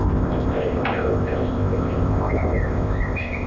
Mapesbury Rd, London, UK - Clapping for NHS
recording clapping for NHS from my window